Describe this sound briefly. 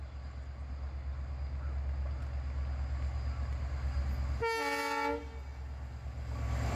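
WDP4D diesel locomotive approaching at speed, its engine rumble growing louder.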